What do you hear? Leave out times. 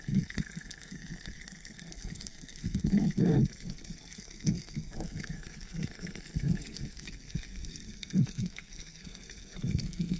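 Water sloshing and gurgling as heard underwater, with scattered dull knocks.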